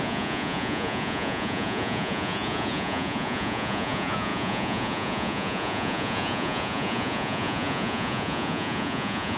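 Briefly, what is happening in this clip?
Waterfall pouring down a rock face: a loud, steady rush of falling water.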